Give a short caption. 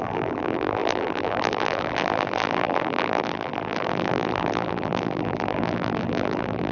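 Lockheed Martin F-35A's single Pratt & Whitney F135 afterburning turbofan heard from the ground as the jet flies a display manoeuvre.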